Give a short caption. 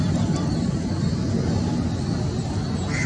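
Jet airliner on landing approach, a steady low rumble of its engines.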